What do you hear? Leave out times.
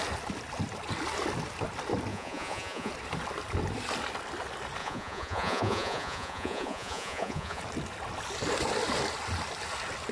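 Pond water splashing and churning as a crowd of pangasius catfish feed at the surface, with irregular louder splashes among a continuous rush.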